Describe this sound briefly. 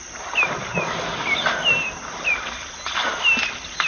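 Many small birds chirping in quick, short calls, over a steady high insect drone. Now and then a short rustling tear as an African elephant pulls up grass and roots with its trunk.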